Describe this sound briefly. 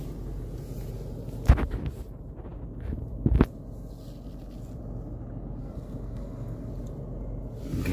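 Steady low rumble of a car's cabin while driving slowly, engine and road noise heard from inside.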